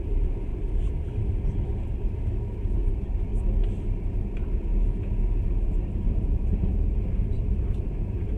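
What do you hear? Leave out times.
Passenger train running along the track, heard from inside the carriage.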